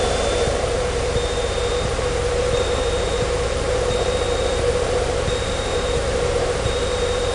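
Cessna 152's four-cylinder Lycoming engine droning steadily at reduced power, as picked up by the headset intercom. A faint high beep repeats at an even pace, roughly every second and a quarter.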